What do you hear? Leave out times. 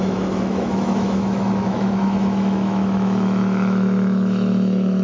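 Jet boat engine running at high, steady revs while the boat is driven through slalom turns.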